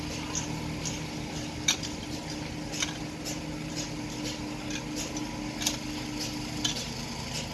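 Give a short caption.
Diesel engine of an excavator running steadily at a building site.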